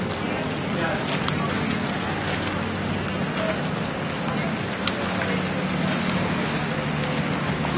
church bells between tiny streets